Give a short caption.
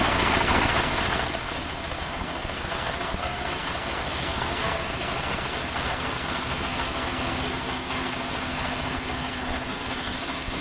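Engine-driven portable bandsaw mill sawing a slab of saman (rain tree) wood: the engine runs steadily under load with a high hiss from the blade.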